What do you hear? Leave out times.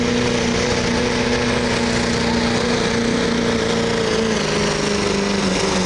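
Pulling truck's engine running hard at high, steady revs, its pitch easing down slightly.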